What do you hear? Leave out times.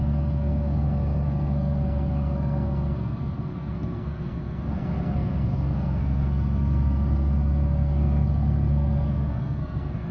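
BMC Condor single-decker bus engine heard from inside the saloon, droning loudly as the bus pulls along, with a slowly rising whine.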